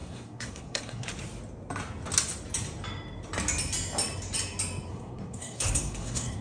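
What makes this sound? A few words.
cockatoo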